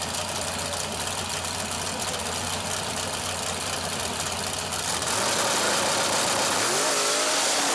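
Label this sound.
dragster engine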